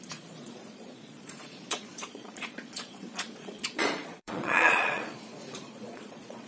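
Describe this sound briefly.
Close-up eating sounds: a man chewing pigeon curry and rice.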